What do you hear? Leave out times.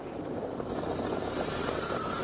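UAZ Patriot 4x4 driving through deep snow and passing right over, its engine and tyres growing steadily louder to a peak as it goes overhead.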